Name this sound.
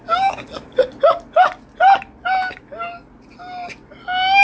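human voice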